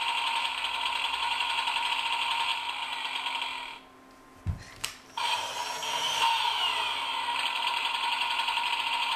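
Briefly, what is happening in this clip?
Husqvarna 125B toy leaf blower running with its battery-powered engine sound, steady and high-pitched. Each run opens with a falling whine.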